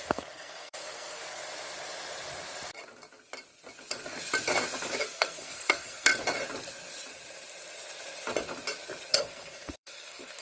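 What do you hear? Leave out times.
Hot oil sizzling in a pressure cooker pot.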